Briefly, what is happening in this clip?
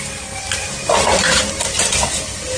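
Mustard seeds popping and spluttering in hot oil in a small tempering pan.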